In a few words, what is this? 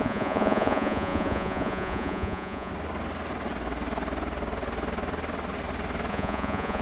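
tiltrotor aircraft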